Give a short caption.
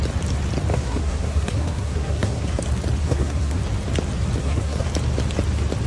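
Steady rain, with many separate drops ticking close by, over a constant low rumble.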